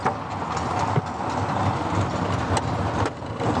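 Ride noise inside an open, canopied sightseeing vehicle moving through city streets: a steady rumble of tyres and running gear, with a few light knocks and rattles.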